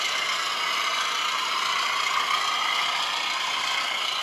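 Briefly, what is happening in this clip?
OO gauge model Class 20 locomotive running along the track with a wagon in tow.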